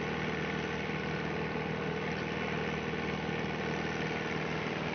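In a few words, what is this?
tractor engine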